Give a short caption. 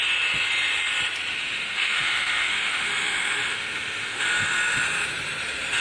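A model passenger train running past along the track.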